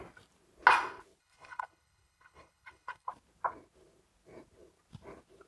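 Kitchen knife cutting rinded goat's cheese on a plastic chopping board: one sharper scrape about half a second in, then a run of light, irregular taps as the blade meets the board.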